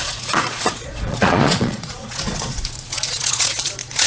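Trading-card pack wrappers crinkling as cards are handled, with a few sharp clicks and taps as cards and packs are shuffled and set down.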